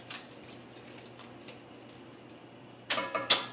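Silicone spatula stirring chicken through broth in an enameled cast-iron pot, with faint light ticks, then two sharp clinking knocks with a brief ring about three seconds in.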